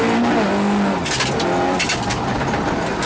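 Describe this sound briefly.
Rally car engine heard from inside the cockpit, pulling hard at high revs on a gravel stage, its pitch climbing and dropping with throttle and gear changes, with sharp knocks from the gravel.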